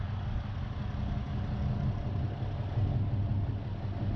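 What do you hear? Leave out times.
A car engine idling with a steady low rumble.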